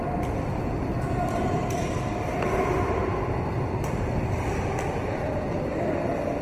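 Roller hockey play in a large echoing sports hall: skate wheels rolling on the rink floor, with scattered sharp clicks of sticks and ball and distant players' shouts.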